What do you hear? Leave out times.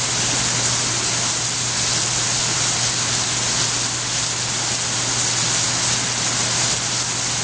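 Heavy rain pouring down steadily, a dense even hiss with no thunderclaps, over a steady low hum.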